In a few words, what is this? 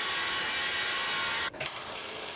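angle grinder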